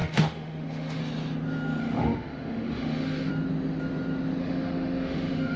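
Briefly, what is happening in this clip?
Oshkosh Striker fire truck's diesel engine running steadily, heard from inside the cab, with a backup alarm beeping at a steady rate for much of it and a few knocks.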